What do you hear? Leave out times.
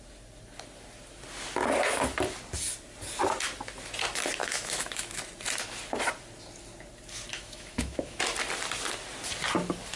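Hands handling gift packaging on a tabletop: irregular rustling of paper and cloth with light knocks and clicks.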